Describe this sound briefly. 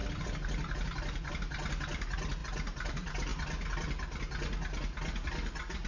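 Freshly rebuilt Buick 455 V8 cranked and firing for the first time for camshaft break-in.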